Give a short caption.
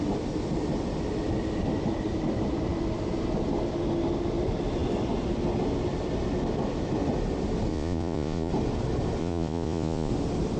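MTR East Rail Line electric train running through the station without stopping: a motor whine rising steadily in pitch over wheel-on-rail noise, growing louder as the cars pass.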